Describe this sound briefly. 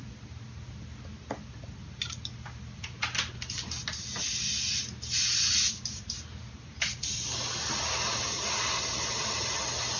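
Airbrush spraying paint: a few light clicks.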